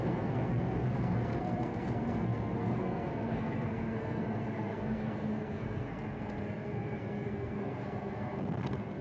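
Singapore MRT Circle Line train running through a tunnel, heard from inside the carriage: a loud steady rumble of wheels on rail with a humming drone, easing a little in the second half.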